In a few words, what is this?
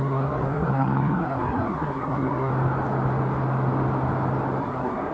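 jet airliner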